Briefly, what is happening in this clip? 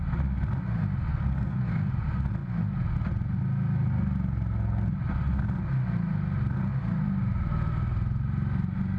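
Pre-1982 racing motorcycle engine running at low revs, heard close up from on the bike.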